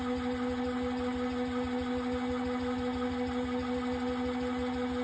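Collapsible mini washing machine's motor running steadily as it spins the inner basket at speed: an even electric hum with a fast low throbbing underneath.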